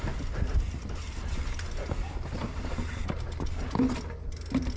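Mountain bike rolling over a rocky trail: tyres knocking and clattering on rock and the bike rattling, with a steady low wind rumble on the helmet camera. A brief grunt-like sound about four seconds in.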